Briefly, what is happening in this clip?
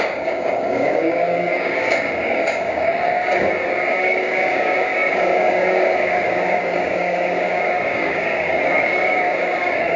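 Steady whine of small electric motors in antweight combat robots, including a spinning weapon running at speed.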